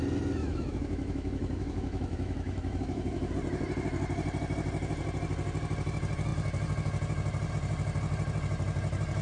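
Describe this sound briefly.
Honda VFR750's V4 engine idling through a Delkevic aftermarket silencer as it warms up after a cold start.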